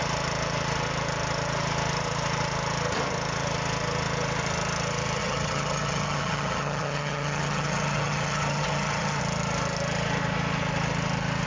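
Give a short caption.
Small gasoline engine of a Powerhorse wheelchair power-drive unit running steadily while it carries the wheelchair across grass.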